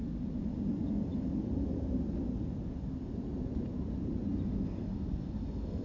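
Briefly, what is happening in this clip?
Steady low rumbling noise with no distinct sounds in it.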